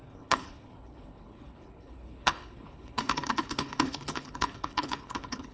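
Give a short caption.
Computer keyboard: three separate key clicks.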